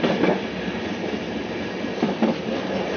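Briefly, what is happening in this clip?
Train running steadily along jointed single track, heard from inside at the front.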